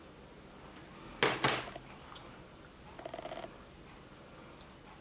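Two sharp clicks in quick succession about one and a half seconds in, between fainter short scuffing sounds.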